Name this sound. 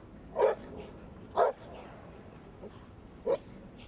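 dog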